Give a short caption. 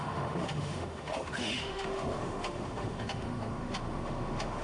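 Delivery truck's engine heard from inside the cab, running steadily at low speed, with scattered light clicks and rattles.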